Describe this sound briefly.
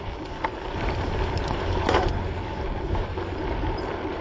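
Mountain bike ridden along a dirt singletrack, heard from a camera mounted on the bike or rider. Tyres rolling on dirt and wind rumbling on the microphone run throughout, with the bike rattling over rough ground and a few sharp knocks.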